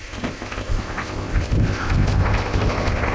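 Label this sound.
wind noise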